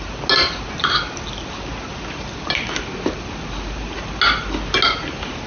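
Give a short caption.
Metal spoon and fork clinking and scraping on a ceramic plate while eating, in about eight separate sharp clinks.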